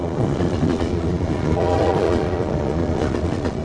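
Train passing with a steady rumble; its horn sounds briefly about two seconds in.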